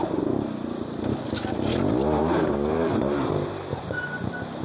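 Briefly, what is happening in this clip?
Trials motorcycle engine blipped and revved in short bursts, the pitch rising and falling, as the bike is worked up a rocky waterfall, over the steady rush of falling water.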